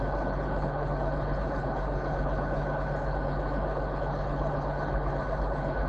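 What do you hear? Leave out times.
GWR Hitachi Class 802 bi-mode train's underfloor diesel engines idling steadily at the platform, a constant low hum with a high whine over it.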